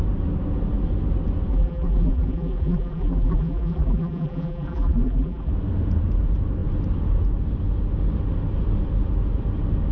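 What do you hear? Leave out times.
Steady road noise of a car cruising at highway speed, heard from inside the cabin: a low, even rumble of tyres and wind.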